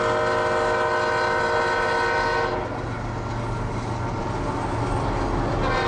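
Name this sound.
train horn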